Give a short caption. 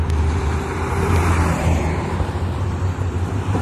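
Road traffic passing on a highway.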